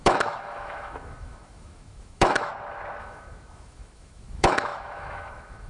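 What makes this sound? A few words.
pistol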